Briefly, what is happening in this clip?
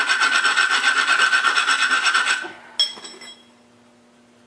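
A hand file rasps over the steel motor shaft of a Chamberlain-made garage door opener, filing down the burrs that the collar set screws raised so the new motor bearing is not gouged.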